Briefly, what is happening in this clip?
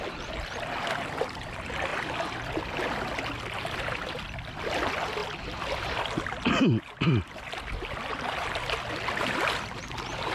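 Steady sloshing and trickling of shallow water around a wading angler.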